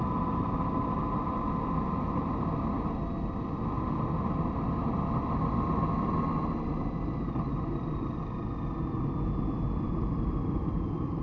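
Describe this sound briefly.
A motor vehicle driving: steady engine and road rumble.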